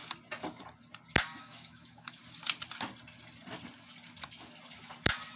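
Parts of a toy pellet Uzi being handled and pressed together: scattered small clicks and knocks, with two sharper knocks, one about a second in and one near the end.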